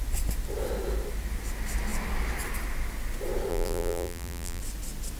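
A paintbrush rubbing and scratching across paper as a thinned black tempera wash is laid on: a few soft strokes and faint scratches over a steady low hum.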